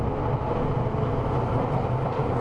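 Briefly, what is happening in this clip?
Seibu 101 series resistance-controlled electric train running between stations, heard from inside motor car MoHa 247: a steady rumble of wheels on rail with an even motor and gear hum.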